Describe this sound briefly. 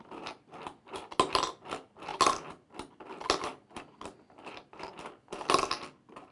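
US coins clinking and clattering in a 3D-printed PLA coin sorter as its toothed dial is turned by hand.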